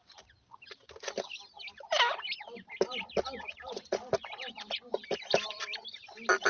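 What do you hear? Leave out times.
Grey francolin chicks calling in short chirps and clucks, over scattered clicks and scratches as they peck feed in dry soil.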